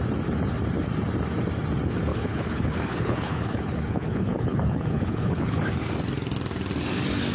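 Wind buffeting the microphone of a phone carried on a moving two-wheeler, over a steady low rumble from the ride. A brief hiss swells near the end.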